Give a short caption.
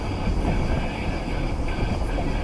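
A train rolling past with a steady low rumble.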